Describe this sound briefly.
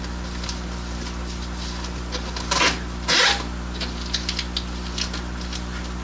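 Fingers rubbing and pressing the transfer sheet of tire letters onto a rubber tire sidewall: scattered light taps and scrapes.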